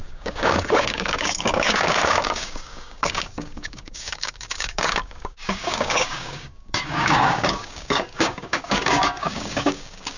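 Cookware clinking and knocking as a frying pan, a knife, plates and cups are rummaged out of a wooden storage crate, with stretches of rustling in between.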